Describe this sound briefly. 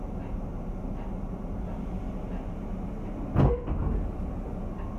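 Osaka Loop Line 201 series electric train heard from inside motor car MoHa 200-247.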